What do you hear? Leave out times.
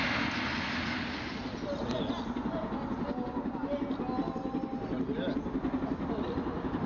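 LMS Princess Coronation class Pacific 6233 Duchess of Sutherland, a four-cylinder steam locomotive, working hard with a heavy train.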